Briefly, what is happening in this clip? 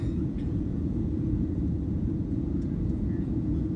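Steady low rumble of engine and airflow noise inside a jet airliner's cabin, heard during the descent to land.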